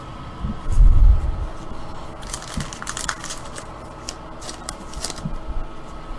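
Trading cards being handled and slid into a clear plastic card sleeve: crinkling plastic and sharp clicks of card edges, with a low thump about half a second in.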